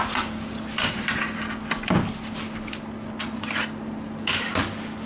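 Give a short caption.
Plastic back cover of a Xiaomi Redmi 8A being pried off with a thin opening tool: a run of small clicks and snaps as its clips release.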